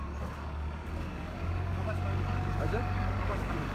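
A road vehicle's engine running with a low, steady rumble that grows louder a little under halfway in.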